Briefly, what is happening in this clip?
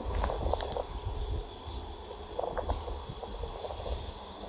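Steady, high-pitched insect chorus droning without a break, with a few faint scattered clicks and a low rumble beneath.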